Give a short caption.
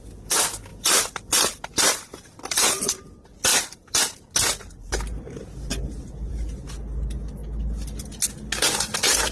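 A hatchet knocks repeatedly against a frozen plastic water bottle to break up the ice inside, giving a run of sharp knocks and cracks.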